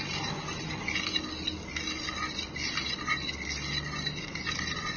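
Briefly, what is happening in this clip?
A metal spoon stirring thick, cooked custard pudding in a pot, scraping the sides and bottom with small clicks.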